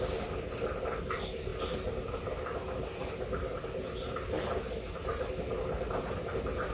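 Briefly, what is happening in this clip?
Bare hands rubbing vegetable shortening into flour in a stainless steel bowl: a faint, continual scratchy rustling of the crumbly mix between the fingers and against the bowl, as the fat is worked into the flour until it turns sandy. A low steady hum runs underneath.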